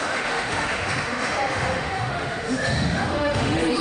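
A basketball bouncing on a hardwood gym floor as it is dribbled, with a few short, high sneaker squeaks and spectators talking.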